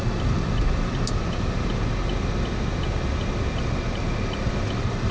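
Car interior noise while driving slowly and turning: a steady low hum of engine and tyre noise, with a brief high tick about a second in.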